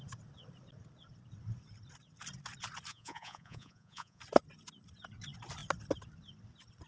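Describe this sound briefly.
Freshly sawn wooden planks being lifted, moved and set down, giving a scattering of sharp wooden knocks and clatters.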